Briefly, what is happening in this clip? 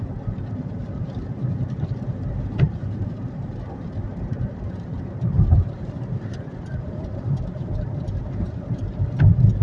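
Car driving on a wet road, heard from inside the cabin: a steady low rumble of engine and tyres that swells a couple of times, with a few sharp clicks along the way.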